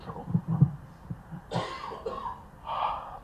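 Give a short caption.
A man speaking a few halting words into a handheld microphone.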